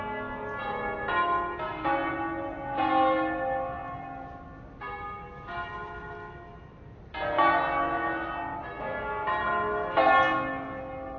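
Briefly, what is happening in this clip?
The seven-bell concert peal of Cremona Cathedral, tuned to A-flat, ringing in waves.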